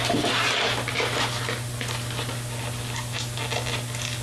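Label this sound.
handling noise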